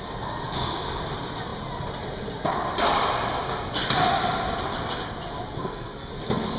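Racquetball rally: sharp smacks of the ball off racquets and walls, a cluster of hits from about two and a half to four seconds in and one more near the end, each echoing around the enclosed court.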